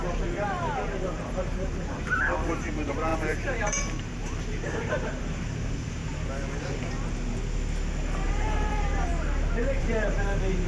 Ski Lift, Krynica-Zdrój, Poland - (657 BI) Ski lift ride
Binaural recording of ski lift ride from point of the queue, through gates to a part of ride itself.
Recorded with Sound Devices Mix-Pre6 II and DPA 4560 microphones.
województwo małopolskie, Polska, 26 July 2020, 14:10